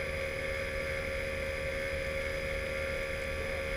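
A steady hum with a few held tones and no sudden sounds.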